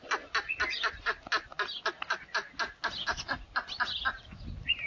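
Birds calling in a fast run of short, repeated chirps, about seven or eight a second.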